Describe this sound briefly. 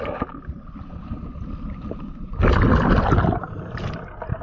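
A steady drone with a constant high whine.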